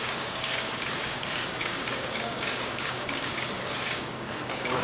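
Many press photographers' camera shutters firing in rapid, overlapping bursts, a dense steady run of clicks.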